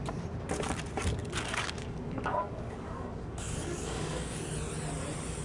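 Aerosol can of cooking spray hissing steadily for about two seconds as a baking pan's sides are greased, starting a little past halfway.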